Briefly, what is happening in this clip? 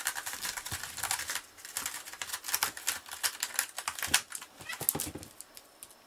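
Cat scratching a corrugated-cardboard scratching post with its front claws.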